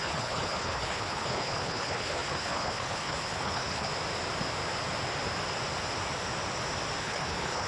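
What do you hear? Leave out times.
Tropical forest ambience.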